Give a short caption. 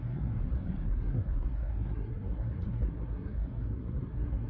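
Steady low rumble of road and engine noise heard inside a car's cabin while driving, with the sound mostly in the deep bass and no distinct events.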